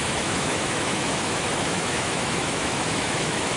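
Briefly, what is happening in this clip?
River rapids rushing steadily over and around rocks: a loud, even wash of white water that does not change.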